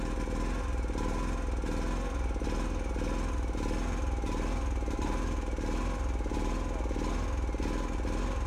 Sound effects > Other mechanisms, engines, machines
Xe Lu Nhỏ - Small Construction Machine
Small construction machine. Record use iPhone 7 Plus smart phone 2025.02.16 08:22